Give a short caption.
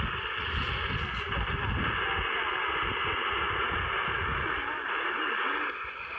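Shortwave broadcast on 9.500 MHz coming through a Grundig portable radio's speaker.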